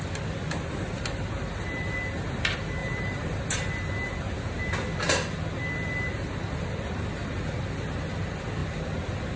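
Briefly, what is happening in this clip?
Steady low mechanical hum of commercial kitchen machinery.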